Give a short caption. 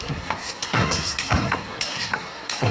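Table tennis rally: the ball clicking off the rackets and the table in a quick, irregular series, mixed with heavier thuds from the players' footwork on the court floor.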